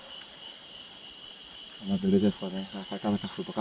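Night insects, crickets, chirping in a high, rapid, evenly pulsing trill. From about halfway through, faint distant dogs baying.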